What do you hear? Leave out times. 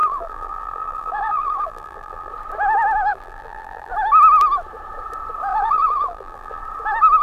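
Common loons calling at night on a lake.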